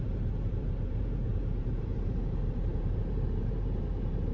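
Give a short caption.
Steady low rumble of a pickup truck on the move, heard from inside the cab: engine and road noise.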